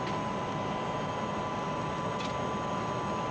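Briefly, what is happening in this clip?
Steady hum of the International Space Station's cabin fans and ventilation, with a constant whine running through it and a few light clicks.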